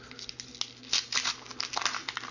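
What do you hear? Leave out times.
Wrapper of an O-Pee-Chee hockey card pack crinkling and tearing as it is pulled open by hand, a run of irregular crackles.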